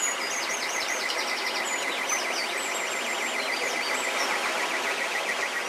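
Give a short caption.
Steady rushing hiss of swollen floodwater flowing past.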